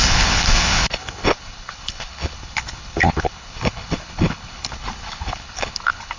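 Scattered light clicks and taps of small metal carburetor parts being handled on a cloth-covered bench as a Honda Shadow VT500C carburetor is taken apart, with one sharper click at the very start.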